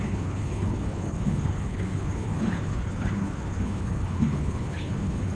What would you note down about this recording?
Folk jam competes with sounds from soccer practice and traffic as heard from park bench.